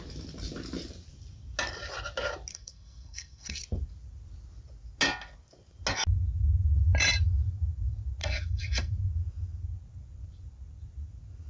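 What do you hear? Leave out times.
Kitchen utensils knocking and clinking against bowls and pans.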